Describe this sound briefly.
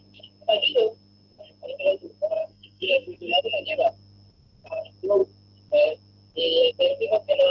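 Speech from a video's soundtrack relayed through a video call, muffled and hard to make out, in short broken bursts over a steady low hum.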